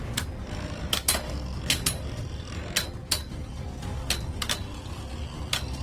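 Two Beyblade Burst spinning tops, Ultimate Valkyrie and left-spinning Vanish Fafnir, whirring steadily on the plastic stadium floor, with a dozen or so sharp, irregular clacks as they collide.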